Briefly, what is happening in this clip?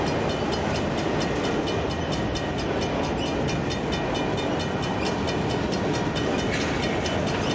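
Freight train's autorack cars rolling past close by: a steady, loud rumble and clatter of steel wheels on the rails, going on without a break.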